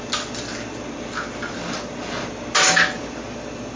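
Eggs being cracked over a bowl: light clicks and taps of shell against the bowl, with one sharper knock a little under three seconds in that rings briefly.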